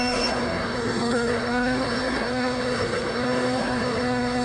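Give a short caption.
Comet FPV flying wing's motor and propeller, heard through the onboard camera, running as a steady pitched hum.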